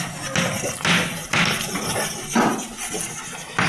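Chalk writing on a blackboard: about six sharp taps as the chalk strikes the board, with short scratchy strokes between them.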